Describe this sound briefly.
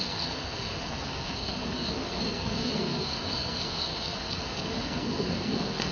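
Insects chirping in a steady high trill that pulses in strength.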